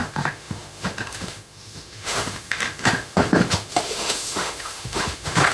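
A pit bull gnawing a rubber chew toy and a miniature pinscher tugging it away from her: irregular clicks, knocks and rustling of bedding, loudest in a scuffle about three seconds in.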